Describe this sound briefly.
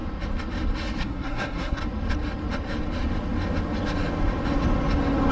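Steady city road-traffic rumble.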